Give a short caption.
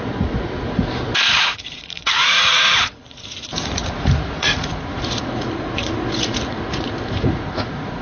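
Global chef's knife cutting cabbage on a cutting board: a few scattered cuts.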